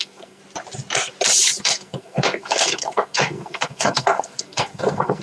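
Paper and plastic cutting plates being handled and slid into place at the entry of a Big Shot die-cutting machine: irregular soft rustles and light clicks.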